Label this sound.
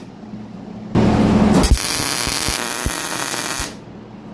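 power tool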